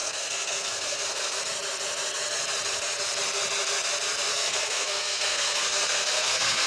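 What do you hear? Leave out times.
Steady radio-like static hiss with faint wavering tones, coming from a small handheld ghost-hunting device's speaker.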